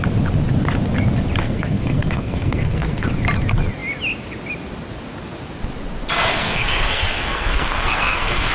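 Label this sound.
frying egg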